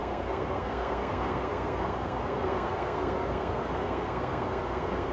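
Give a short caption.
Small fishing boat's engine running steadily, a continuous rumbling drone.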